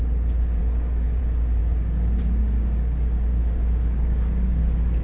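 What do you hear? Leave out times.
A steady low hum.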